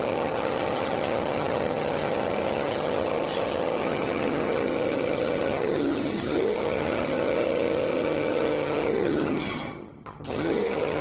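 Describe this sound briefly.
Bosch electric pressure washer running under load as it jets water over an air conditioner's outdoor unit, a steady motor hum with water spray.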